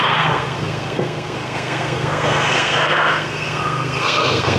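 A motor vehicle's engine running steadily on the move through city traffic, with the rush of passing vehicles swelling three times, near the start, around the middle and near the end.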